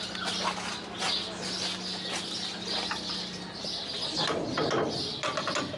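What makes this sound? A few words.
birds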